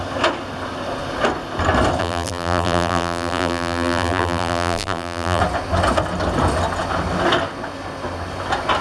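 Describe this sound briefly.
Diesel engines of a Cat 320D excavator and a loaded Isuzu Elf dump truck running steadily, with frequent sharp knocks and clatters of rock and soil as the excavator works and the truck pulls away over the rubble.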